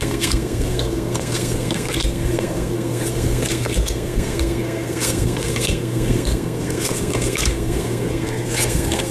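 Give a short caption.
Tarot cards being flipped and slid off two decks one after another, giving scattered light snaps and rustles over a faint steady hum.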